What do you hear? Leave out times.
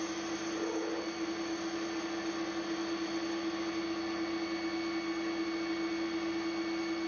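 Small benchtop metal lathe running steadily with a loud, constant whine while it turns a metal shaft.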